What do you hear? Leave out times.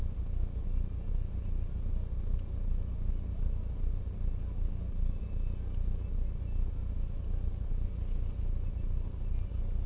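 In-cabin running noise of a Renault Megane 1.5 dCi four-cylinder turbodiesel car driving slowly on a rough road.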